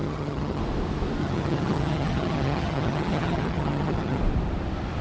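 Ocean surf washing over rocks, a steady rushing noise, with wind buffeting the microphone.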